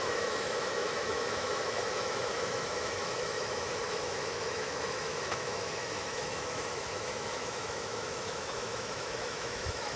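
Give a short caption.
Saito model steam engine running steadily in a radio-controlled model boat: a steady hiss with a hum, gradually fading as the boat moves away.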